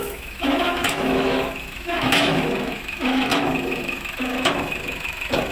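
Tipper truck's diesel engine running with its pitch going up and down, with about five sharp metallic knocks roughly a second apart. A steady high whine joins in about midway.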